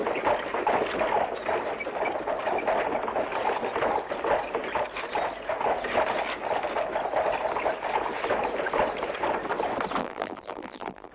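Horse's hooves clip-clopping and carriage wheels rattling, a dense steady clatter of a horse-drawn carriage on the move that fades away near the end.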